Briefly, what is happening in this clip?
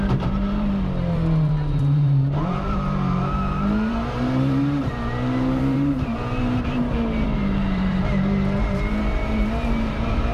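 BMW M3 E30 rally car's S14 four-cylinder engine heard from inside the cabin, driven hard: the engine note climbs and falls again and again as it accelerates, shifts gear and slows for corners.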